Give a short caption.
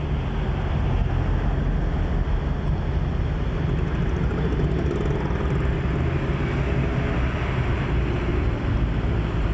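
Steady city road traffic: engines and tyres of many passing cars.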